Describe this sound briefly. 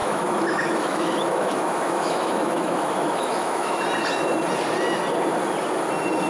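Outdoor ambience with a steady low rumble in the background and wild birds calling over it.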